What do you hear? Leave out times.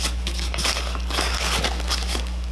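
Paper and cardboard rustling and crinkling as an opened shipping box and its wrapped contents are handled, with scattered light crackles over a steady low hum.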